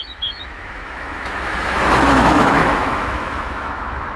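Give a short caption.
A car passing by.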